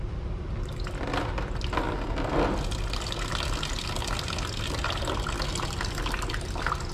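Engine coolant draining in a steady stream from the disconnected lower radiator hose of a 2006 Toyota Avalon, splashing into a drain catch can.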